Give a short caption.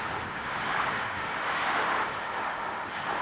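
Small waves breaking gently and lapping on a sandy beach, heard close up. Each wash swells and fades.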